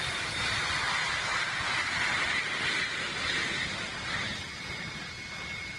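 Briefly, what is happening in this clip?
Jet airliner's engines running at high power: a steady roar with a high whine held throughout.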